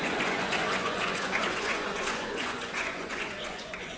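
Audience applauding after a stand-up punchline, a dense patter of clapping that slowly dies down toward the end.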